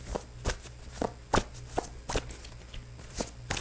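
A deck of oracle cards being shuffled by hand: a string of short, irregular card slaps and clicks, about three a second.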